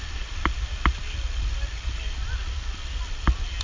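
Wind and road rumble on the microphone of a camera riding along on a moving bicycle, a steady low buffeting, with three sharp clicks.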